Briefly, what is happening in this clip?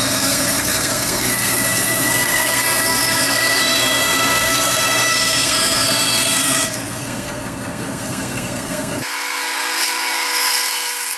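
Bandsaw running and cutting through an oak board along a curved line, a steady machine hum with the rasp of the blade in the wood. Now and then there is a high whine that slides downward in pitch.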